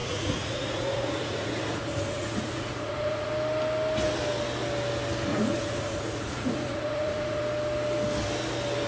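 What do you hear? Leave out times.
Canister vacuum cleaner switched on with a click.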